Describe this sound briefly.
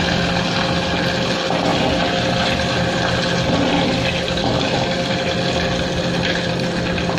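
Hot oil sizzling steadily in a pan on a gas burner: the oil left over from frying chicken liver. A faint steady hum runs underneath.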